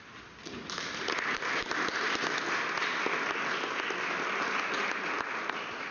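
Audience applauding after a performance: the clapping builds about half a second in, holds steady with some sharper individual claps, and fades near the end.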